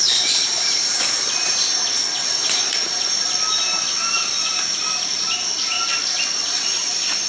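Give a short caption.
Outdoor ambience: a steady high-pitched insect drone throughout, with bird chirps coming in short trills now and then.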